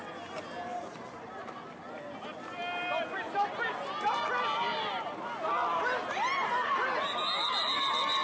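Football crowd in the stands shouting and cheering, many voices overlapping and building louder as the play develops. Near the end a long high note is held over the noise, then the sound cuts off abruptly.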